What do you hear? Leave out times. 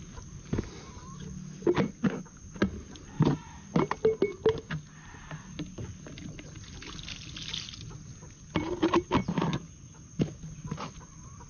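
Water trickling from a plastic drum's tap into plastic poultry waterer jars, over a steady high hiss.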